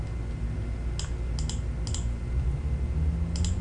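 Computer mouse clicking a handful of times, sharp short clicks, some in quick pairs, over a faint low room hum.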